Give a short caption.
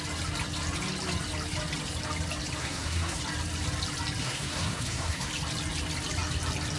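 Water churning and trickling steadily in a small pool, stirred by a circulating jet, with fine splashy ticks over a steady low hum.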